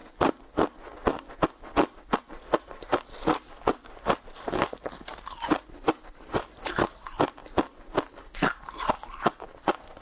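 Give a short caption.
Someone biting and chewing crisp blue swirl-shaped cookies close to the microphone.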